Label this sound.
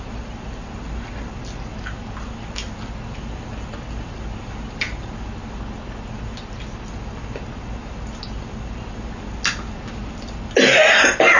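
cough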